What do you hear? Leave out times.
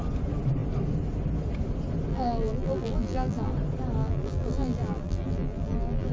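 Steady low rumble of engine and road noise inside a moving vehicle's cabin, with quiet voices talking on and off over it.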